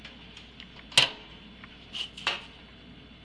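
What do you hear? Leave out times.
Toaster oven door and tray handled: four short clicks and knocks as the door is opened and shut and the apple is set inside.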